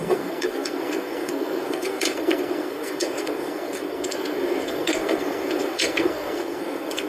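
A handful of light metallic clicks, a second or two apart, from a spoke wrench turning the nipples on stainless steel spokes of a dirt bike wheel. The loose spokes are being tightened to pull the rim sideways and true it.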